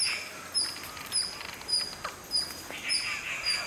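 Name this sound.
bird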